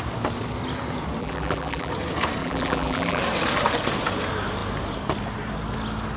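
Wind buffeting a handheld phone's microphone over steady outdoor street noise, with a few faint knocks.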